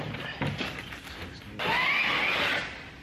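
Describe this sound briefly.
Tools and foam insulation sheet handled on a wooden workbench.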